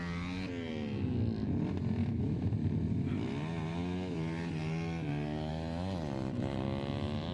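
Several modified motorcycle engines revving hard, the pitch climbing and dropping again in repeated blips, with more than one engine sounding at once.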